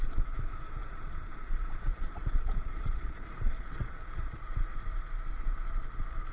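Wind buffeting the microphone during a ride on a Solar P1 Pro electric scooter: an uneven low rumble with irregular thumps, and a steady high whine underneath.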